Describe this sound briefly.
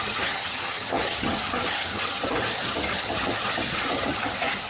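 Sliced onions and ginger-garlic paste sizzling in hot oil in a metal kadai, with a steady hiss.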